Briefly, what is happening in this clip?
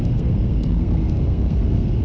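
Taiwan High Speed Rail train at high speed, heard inside the passenger cabin: a steady low running rumble with a faint hum.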